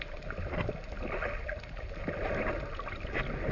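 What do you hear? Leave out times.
Water rushing and sloshing around a camera in the sea, a steady noise with scattered short clicks and crackles.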